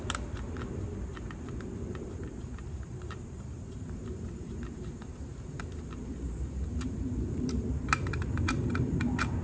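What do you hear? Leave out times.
Irregular small clicks and taps of hands and a screwdriver working a plastic GFCI plug housing and its terminal screws.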